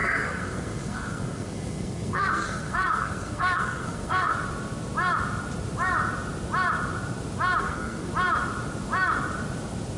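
A crow cawing: one call at the very start, then a run of about a dozen evenly paced caws, a little under two a second, from about one and a half seconds in, stopping about a second before the end.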